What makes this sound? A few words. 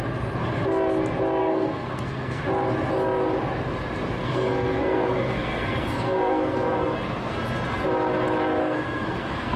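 train horn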